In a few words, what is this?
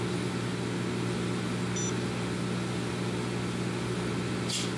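motor hum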